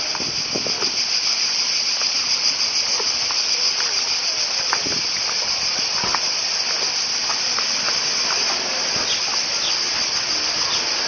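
Steady high-pitched chirring of insects, with a few faint short clicks over it.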